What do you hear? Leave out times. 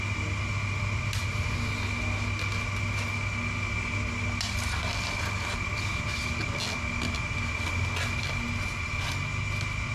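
A box and its packing being opened and handled: scattered crackles, taps and knocks.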